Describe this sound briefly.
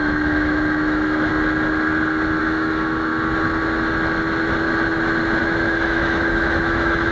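Brixton BX 125 R's single-cylinder four-stroke engine pulling at motorway speed, with wind rush on the microphone.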